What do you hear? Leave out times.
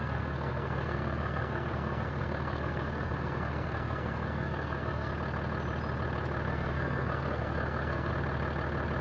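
Supacentre Thumper Max portable 12 V air compressor running steadily while inflating a 4WD's tyres, with the vehicle's engine idling.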